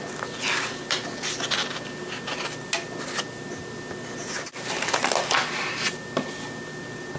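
Pages of a spiral-bound sketchbook being handled and turned: quiet paper rustles with a few sharp clicks, bunched about half a second in and again around five and a half seconds in.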